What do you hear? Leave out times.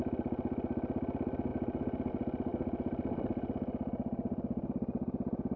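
Off-road trail motorcycle engine running steadily.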